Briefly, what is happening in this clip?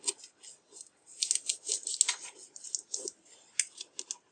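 Adhesive tape being pulled, torn off and pressed down over a paper template on a metal panel.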